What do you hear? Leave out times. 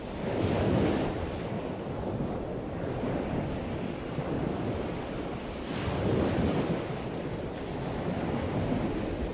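Ocean surf: waves breaking and washing in over and over.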